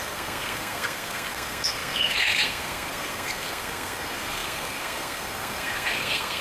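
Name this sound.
lovebird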